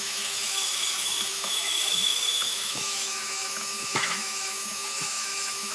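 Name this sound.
angle grinder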